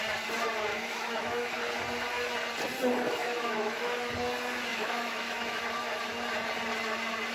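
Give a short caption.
Electric stick (immersion) blender running without a break, puréeing fish soup in a pot: a steady motor hum with the blade churning the liquid.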